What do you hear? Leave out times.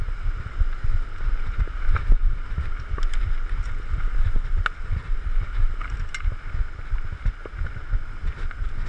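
Mountain bike rolling fast over a rough forest singletrack: a constant low rumble of trail vibration and wind on the microphone, with scattered clicks and knocks from the bike over roots and rocks.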